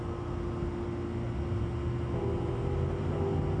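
A machine running with a steady hum and a low rumble. Its tone shifts slightly about halfway through.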